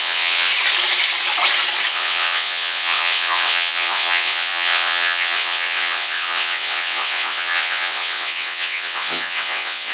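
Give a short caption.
Flour-coated Banga Mary fish deep-frying in a pan of hot oil.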